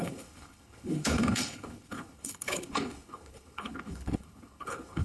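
Metal smoke box door of a Trevithick steam locomotive being shut with a loud clank about a second in, followed by lighter clinks, rattles and a chain jangling as the door is fastened.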